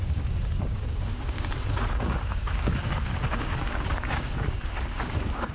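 Wind buffeting the action-camera microphone as a steady low rumble, with the Canyon Strive enduro mountain bike clattering over rough trail: many short knocks and rattles from tyres, chain and frame on a fast descent.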